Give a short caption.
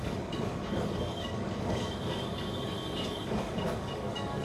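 Kolkata electric tram car running on its rails, a steady rumble and rattle of the wheels and car body.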